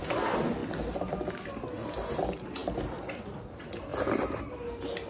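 Close-up eating sounds: fingers mixing rice and curry in a brass plate, then a large handful taken into the mouth and chewed.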